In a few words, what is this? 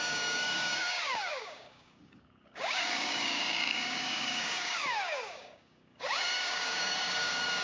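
chainsaw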